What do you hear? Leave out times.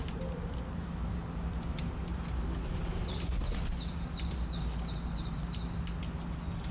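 White-winged doves feeding on the ground.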